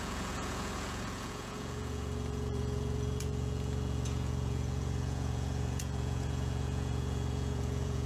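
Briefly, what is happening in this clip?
Engines and machinery of a thermoplastic road-marking truck running steadily.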